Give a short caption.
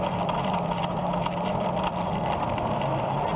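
Opel Astra G rally car's 1.6-litre four-cylinder engine heard from inside the cabin, running hard at sustained high revs, its pitch briefly rising and dropping several times as the driver changes gear. A constant loud rush of road and tyre noise runs underneath.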